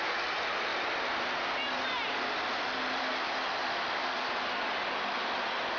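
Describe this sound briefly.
Monster truck engines running loud and steady across the arena, with crowd voices mixed in.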